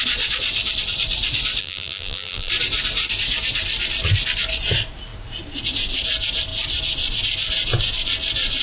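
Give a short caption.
Staedtler Mars Lumograph graphite pencil shading on paper.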